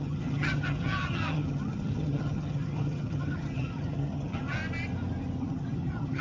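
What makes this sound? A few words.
drag car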